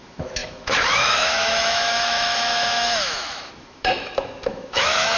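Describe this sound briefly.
Cordless electric screwdriver backing screws out of an aluminium strobe power-supply housing.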